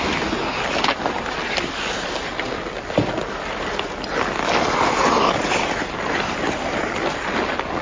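Hockey skates scraping and swishing on ice as several players skate, with a few sharp clacks of sticks on the puck or ice. A louder, longer scrape comes about four to five seconds in.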